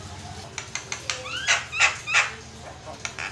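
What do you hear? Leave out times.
Javan myna (jalak kebo) calling without pause.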